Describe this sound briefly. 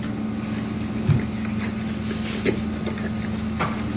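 Eating sounds: a metal spoon clicking against a glass baking dish and soft chewing, as scattered short clicks.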